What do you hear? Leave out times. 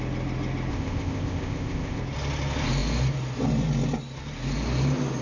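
Semi-truck diesel engine idling, heard close to its exhaust piping.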